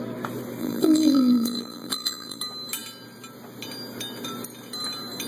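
Small brass bells on a parrot's hanging swing toy clinking and jingling again and again as an African grey parrot swings and clambers on it. Just before the bells start, about a second in, there is a short, loud, falling voice-like call.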